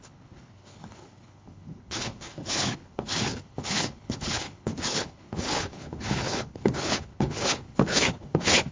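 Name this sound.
hand tool on wood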